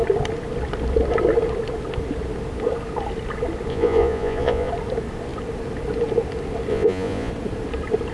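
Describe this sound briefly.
Underwater sound picked up by a submerged camera over a coral reef: a steady faint hum with muffled water movement and scattered small clicks and crackles.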